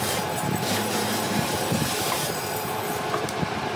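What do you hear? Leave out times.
Steady workshop machinery noise with a hum and hiss, with a few light knocks of the wooden crossbars being set onto the pedestal base.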